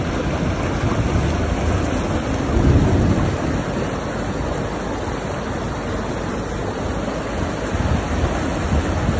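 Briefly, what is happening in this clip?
Muddy flash-flood torrent rushing loudly down a rocky wadi, a steady roar of water.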